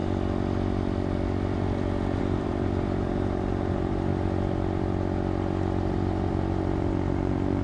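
Honda Grom's 125cc single-cylinder engine running at a steady, even pitch while the motorcycle cruises, picked up by a helmet-mounted mic along with wind and road noise.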